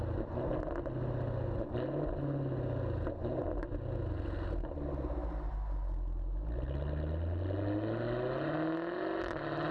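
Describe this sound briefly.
2014 Jaguar F-Type V8S's supercharged 5.0-litre V8, heard at its twin tailpipes with the exhaust baffles open.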